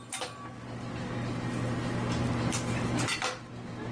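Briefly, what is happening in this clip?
A hibachi chef's metal spatula and utensils clacking against the steel teppanyaki griddle.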